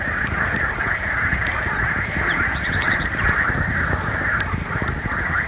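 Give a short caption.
Campfire crackling with scattered sharp snaps, over a dense, steady chorus of animal calls.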